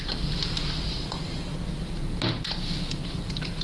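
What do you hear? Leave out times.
Irregular light clicks and taps of two small hard ashtrays, one cast in clear epoxy resin, being handled and set down on a tabletop, with a few sharper knocks.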